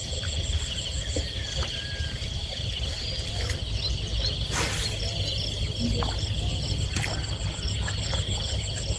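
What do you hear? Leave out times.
Insects chirping steadily over a low rumble, with a few brief knocks.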